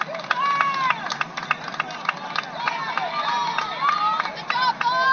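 Several high-pitched young voices shouting and calling out from the ballpark, overlapping, with scattered sharp claps; a long held call begins near the end.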